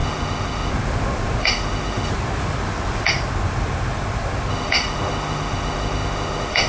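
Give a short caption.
Computer mouse button clicks.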